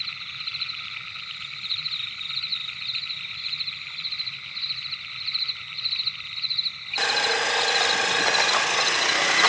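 Crickets chirping in a steady pulsing rhythm. About seven seconds in, a broad rushing noise from a Honda motor scooter riding off takes over and grows louder.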